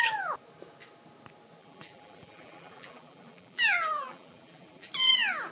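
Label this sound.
kitten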